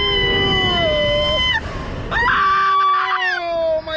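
Two riders screaming on a slingshot ride, in two long, high held screams: the first breaks off just under two seconds in, and the second starts about half a second later. A lower voice screams under the high one, and wind rumbles on the microphone.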